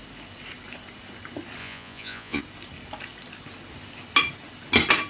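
Close-up eating sounds: metal spoons tapping and scraping in bowls, with wet mouth sounds of chewing. A few scattered clicks come through the middle and a quick cluster near the end.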